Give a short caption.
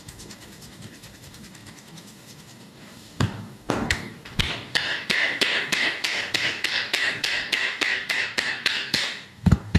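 Hands tapping and slapping on a person's head during a head massage.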